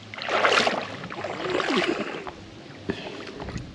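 Water splashing and sloshing in a shallow stream, with a loud splash about half a second to a second in and more sloshing around two seconds in, settling to a lower steady wash of flowing water.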